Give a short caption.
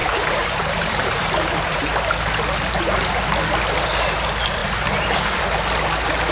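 Steady rush and splash of shallow stream water, with water swishing around legs as someone wades upstream through it.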